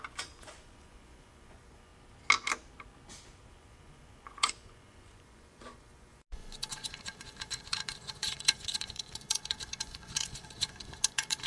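Brass saw screws being fitted into a wooden hand-saw handle: a few scattered clicks, then, about halfway through, rapid scraping clicks of a screwdriver tip turning in the screw slots as the screws are tightened.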